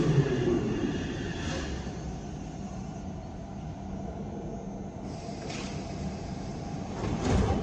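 Metrowagonmash 81-series metro train coming to a stop at the platform: its motor whine falls in pitch, and the running rumble fades away. About seven seconds in, its doors slide open with a sharp clatter.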